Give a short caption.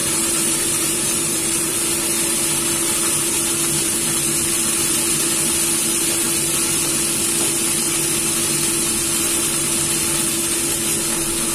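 Chicken wing rolls sizzling in hot oil in a frying pan as they are turned, a steady frying hiss. A steady hum runs underneath.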